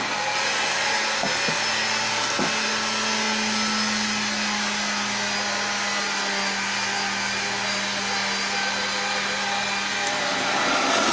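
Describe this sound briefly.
Small benchtop wood lathe's motor running steadily with the wooden workpiece spinning.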